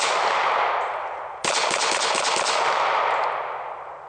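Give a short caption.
Beretta 92G Brigadier Tactical 9mm semi-automatic pistol fired rapidly in three quick strings of shots, each string trailing off in a long, fading echo, until the gun is emptied.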